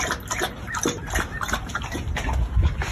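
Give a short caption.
A dog lapping water from a metal bowl.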